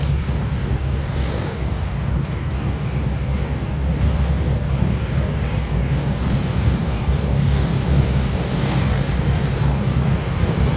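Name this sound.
boat engine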